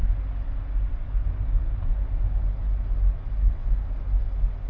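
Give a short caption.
Car driving at steady speed, with a continuous low rumble of road and wind noise that rises and falls unevenly.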